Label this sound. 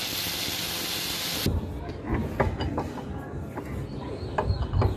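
angle grinder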